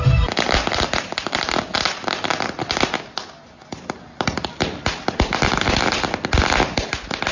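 Firecrackers going off on the ground in a rapid run of sharp cracks, with a short lull about three seconds in before the cracking resumes.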